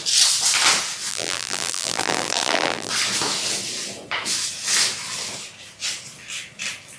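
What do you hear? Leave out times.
Paper rustling and crinkling as a sheet is folded and creased by hand.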